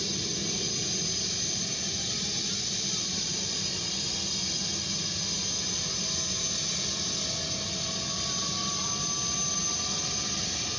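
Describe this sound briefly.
Medevac helicopter on the ground with its turbine engine and rotor running, a steady loud noise.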